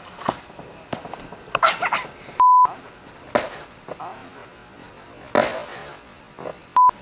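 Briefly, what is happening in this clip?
Three short, loud 1 kHz censor bleeps, each blanking out a word, between brief bursts of voice and a few sharp knocks.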